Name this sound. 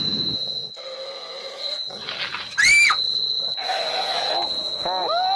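screaming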